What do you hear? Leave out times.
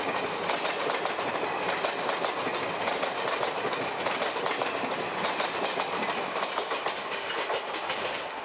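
Indian Railways WDM-3A diesel locomotive sounding its multi-tone horn.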